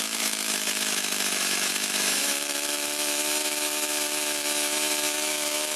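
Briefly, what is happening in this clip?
OS FS-48 Surpass four-stroke model glow engine running hard on a test stand.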